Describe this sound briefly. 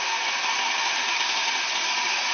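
Large sawmill band saw running and cutting through a log: a steady, loud hiss over a motor hum.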